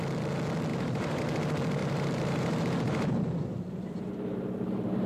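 Piston aircraft engines running loud and steady. A noisy rush gives way, a little over two and a half seconds in, to a smoother, lower drone.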